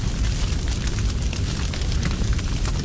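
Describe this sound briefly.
Wood fire burning in a fireplace, crackling with many small irregular pops over a steady hiss.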